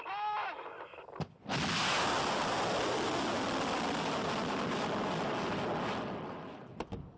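Ballistic missile launching: its rocket motor's roar starts abruptly about one and a half seconds in, runs loud and steady as a dense rushing noise, and fades away about five seconds later as the missile climbs off.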